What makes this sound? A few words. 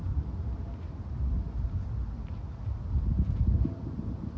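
wind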